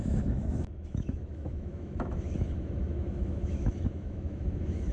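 A small fishing boat's engine running steadily, with wind rumbling on the microphone.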